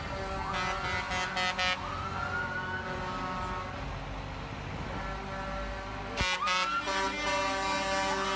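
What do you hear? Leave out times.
Cement mixer trucks blowing their air horns over and over, several horn tones sounding together in short and long blasts, with short rising whoops among them and diesel engines running underneath.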